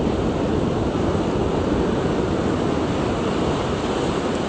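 Steady noise of surf and wind, with wind buffeting the microphone.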